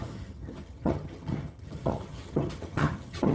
Someone knocks on the door. Someone else arrives to open the door. The two characters go inside after the door closes.
Knoc knoc -> Footstep -> Dorr opening -> Footsteps -> Door closing -> Footsteps
Ch1 : Boom (outside the apartment, on the staircase)
Ch2 : Character 1 (inside the apartment, who open and close the door)
Ch3 : Character 2 (on the staircase, who knoc the door and enter)
The sequence is repeated 3 times.